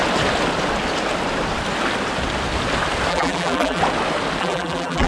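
Water hissing and washing along a V1 outrigger canoe's hull as it passes close to rocks with small waves washing over them, with a few faint splashes. About five seconds in, wind buffeting the microphone starts up suddenly and drowns it in a low rumble.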